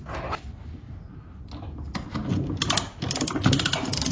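Hand come-along ratcheting. A couple of sharp clicks come as the hook is clipped on, then from about two seconds in there is a fast, even run of pawl clicks as the handle is worked to take up the boat lift.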